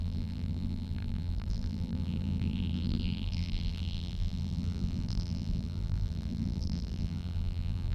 Soundscapes > Nature
AMBForst-Summer Mammoth Cave National Park, Early Morning Forest, 6AM QCF Mammoth Cave Sony M10
A Forest in Mammoth Cave National Forest, Summer, Early Morning, 6AM, birdsong, gunshot, critters